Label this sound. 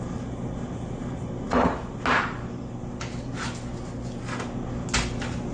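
cookware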